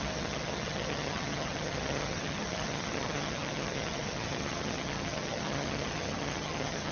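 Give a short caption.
Floodwater from an overflowing wetland running across a road and pouring over its edge down the embankment: a steady, loud rush of water.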